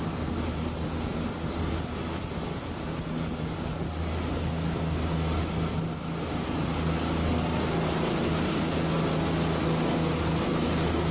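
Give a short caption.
Boat engine running steadily under way, a constant low drone, with wind and rushing water noise over it.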